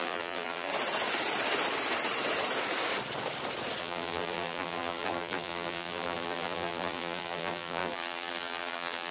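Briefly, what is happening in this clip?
CMV-22B Osprey's turboshaft engines and proprotors running, a steady rushing noise with a high turbine whine over the first part. The sound changes abruptly several times.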